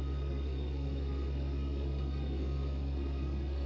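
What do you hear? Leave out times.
ATR 42-300 turboprop heard from a window seat beside the propeller: a loud, deep, steady drone from the engine and propeller during the climb, with a faint higher whine over it.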